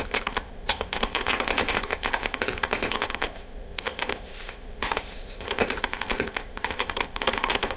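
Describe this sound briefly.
Fast, continuous typing on a Gamakay TK68 mechanical keyboard with Gateron Red linear switches, XDA-profile PBT keycaps and unlubed stock plate-mount stabilizers. The key clacks come densely, with a few short pauses.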